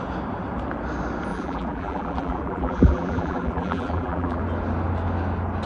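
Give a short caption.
Outdoor background with a steady low rumble of distant traffic, and faint footsteps on a dirt trail.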